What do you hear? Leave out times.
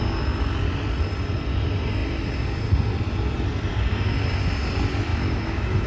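Turboprop engine of a de Havilland floatplane running steadily at low taxiing power, a steady rumble with a thin, even whine on top.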